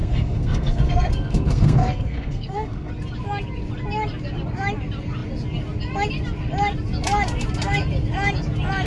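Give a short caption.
Running noise of the Vande Bharat Express electric train set heard from inside the coach.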